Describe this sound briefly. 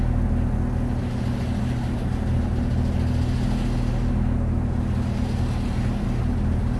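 Mitsubishi Fuso Aero Star city bus (LKG-MP37FKF) driving along, heard from inside.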